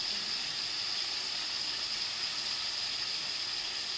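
Tomato pieces sizzling in hot oil in a metal kadai: a steady, even hiss.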